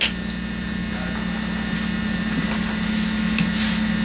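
Steady electrical hum, with one sharp click about a quarter second in and a fainter tick later on.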